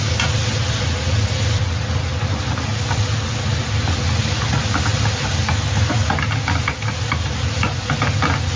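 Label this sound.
stir-fry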